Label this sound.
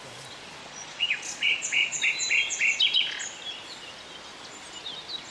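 songbird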